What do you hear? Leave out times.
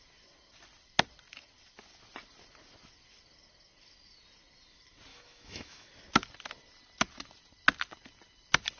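A machete chopping into a rotting log to split it open for wood-boring grubs.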